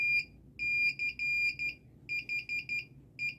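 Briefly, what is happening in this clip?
Piezo beeper driven by an Arduino Nano sending Morse code: a single high-pitched beep keyed on and off in dots and dashes, grouped into letters with short gaps between.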